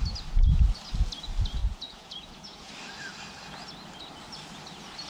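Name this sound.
bird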